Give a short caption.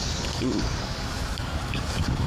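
Footsteps through brush and grass and knocks from a hand-held camera, over a steady low rumble of road traffic.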